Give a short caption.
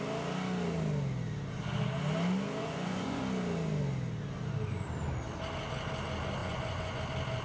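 A 6.0-litre Power Stroke turbo-diesel V8 in a 2006 Ford F-350, heard from beside its tailpipe, idles steadily.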